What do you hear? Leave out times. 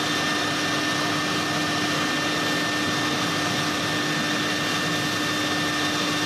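Horizontal side-drilling spindle of a CNC router running with a steady whine, its bit cutting into the edge of a wooden door panel.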